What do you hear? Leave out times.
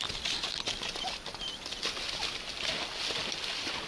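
Dry marsh grass and brush rustling and snapping.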